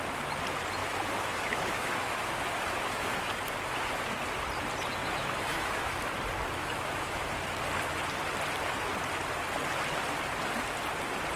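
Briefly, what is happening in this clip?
Steady rush of a shallow river flowing over riffles, even and unbroken throughout.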